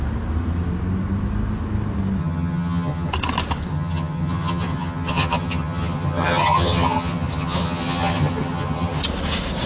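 Steady low hum inside a car cabin, with scattered short rustles and clicks as paper towels are handled. There is one loud short vocal sound from the man about two-thirds of the way in.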